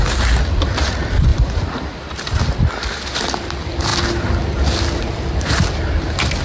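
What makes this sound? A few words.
footsteps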